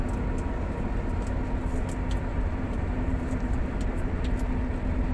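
Steady road noise of a car cruising on a concrete toll road, heard from inside the cabin: a low tyre roar with a steady hum and faint scattered ticks.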